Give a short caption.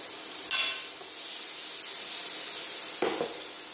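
King oyster mushroom slices sizzling steadily in melted vegan butter in a frying pan.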